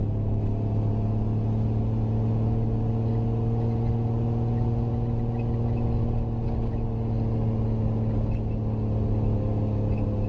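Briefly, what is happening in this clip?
Triumph GT6 Mk2's two-litre straight-six engine pulling steadily uphill, heard from inside the car.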